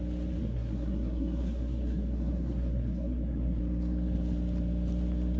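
Motor vehicle engine running at a steady speed while moving slowly over rough ground, a low even drone that holds its pitch.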